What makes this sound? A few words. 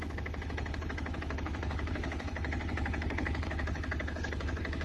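diesel engine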